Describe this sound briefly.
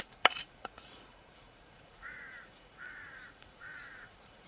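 A crow cawing.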